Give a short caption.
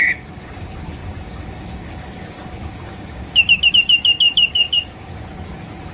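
Orange-headed thrush calling.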